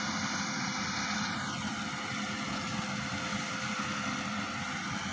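Rice combine harvester (Maxxi Bimo 110 Plus) running steadily while harvesting, a continuous engine and threshing drone.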